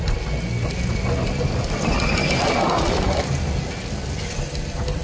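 Wind rumbling on a phone microphone carried on a moving e-bike, with a rushing noise that swells and fades about two and a half seconds in.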